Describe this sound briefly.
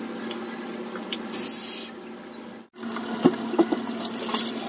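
Tap water running into a stainless steel sink while dishes are rinsed, with crockery clinking now and then, over a steady low hum.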